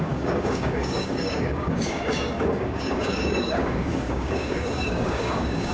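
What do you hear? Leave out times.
Electric trolley car running along its track, heard from inside the car: a steady rumble of wheels on rail.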